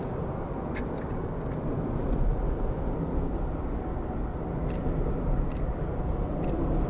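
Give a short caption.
Jet engines of a Boeing 777-300ER, its twin GE90-115B turbofans, running as a steady low rumble.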